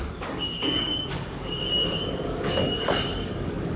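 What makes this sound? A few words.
tram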